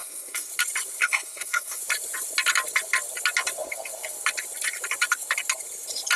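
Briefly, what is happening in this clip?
Tofu cubes being stirred in a non-stick frying pan with a spatula, giving irregular clicks and scrapes against the pan.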